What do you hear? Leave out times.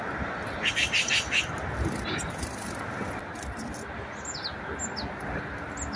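Small songbirds calling.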